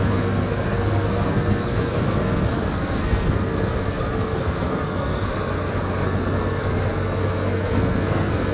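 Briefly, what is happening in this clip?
Yamaha Fazer 150 motorcycle's single-cylinder engine running steadily at cruising speed, heard through a chest-mounted camera, mixed with road and wind noise.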